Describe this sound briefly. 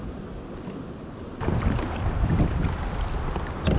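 River water rushing and lapping around a fishing kayak on fast, riffled current.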